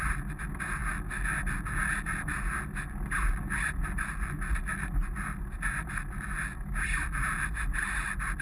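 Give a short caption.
Steady wind and road rumble on the microphone of a bicycle-mounted camera while riding, with frequent small rattles and knocks from the bike.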